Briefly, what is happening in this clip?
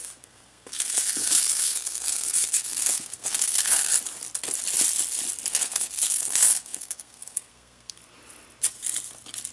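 Tissue-paper wrapping crinkling and rustling as hands pull it off a leather backpack's straps.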